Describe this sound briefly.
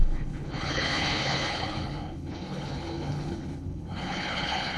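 A man breathing slowly and deeply in downward dog.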